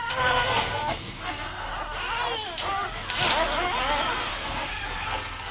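Newborn puppies squeaking and whimpering, many high, wavering little cries overlapping one another without pause.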